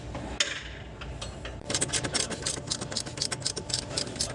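Ratchet wrench clicking rapidly and evenly, about six or seven clicks a second, starting about two seconds in, over a faint steady hum, as a bolt is worked on the forklift.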